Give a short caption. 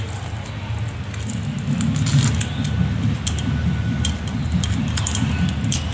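Fingers stuffing a mashed potato and pea filling into a hollowed tomato: faint, scattered small clicks and soft squelches of the filling being pressed in, over a low steady hum.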